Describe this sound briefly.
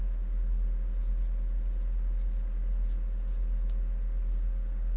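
Steady low hum throughout, with faint scratchy rubbing of a cloth wiping old thermal paste off the copper contact plate of a graphics card cooler.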